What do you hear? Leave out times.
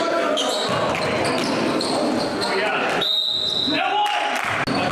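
Live court sound in a large gym: a basketball bouncing on the hardwood floor, with players' voices calling out over it.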